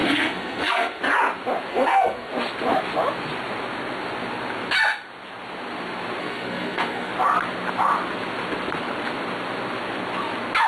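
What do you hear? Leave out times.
Pembroke Welsh Corgi play-barking.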